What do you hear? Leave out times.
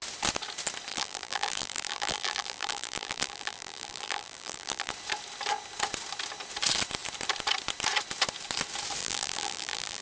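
Small, irregular metallic clicks and taps of steel studs being handled and threaded into the top face of an aluminium Weber 40 IDTP carburetor body.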